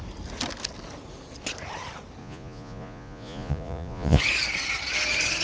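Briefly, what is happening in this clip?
Knocks and clanks of magnet-fishing gear being handled.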